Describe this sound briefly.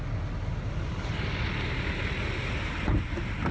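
Pickup truck door being shut as someone gets out of the cab.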